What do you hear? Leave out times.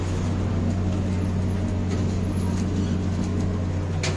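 Steady, loud low hum inside an OTIS N6C passenger lift car, with faint clicks here and there.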